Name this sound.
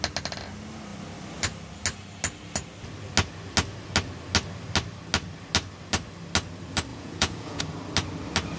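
hammer on anvil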